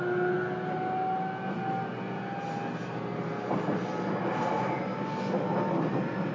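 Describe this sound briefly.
JR Kyushu 813 series electric train heard from inside its motor car KuMoHa 813-204. The traction inverter and motors whine in several tones that climb in pitch together as the train accelerates, with sharp clicks from the wheels over rail joints.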